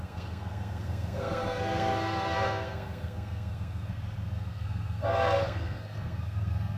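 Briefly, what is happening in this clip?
Florida East Coast Railway diesel locomotives approaching a grade crossing and sounding the air horn.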